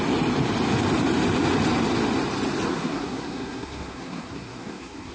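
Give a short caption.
Small waves breaking and washing up a sandy beach among boulders.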